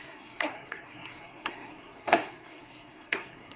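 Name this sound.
stirring pan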